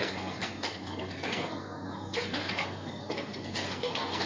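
Track relaying train at work: a steady low machine hum under irregular metallic clanks and knocks.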